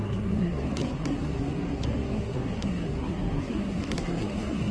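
Shopping cart being pushed along a smooth store floor: a steady low rumble from its wheels, with a few light clicks and rattles from the cart.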